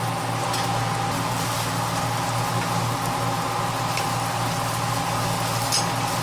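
Hotteok frying in oil on a flat griddle: a steady sizzle over a low hum. A few sharp clicks sound through it, the loudest about six seconds in.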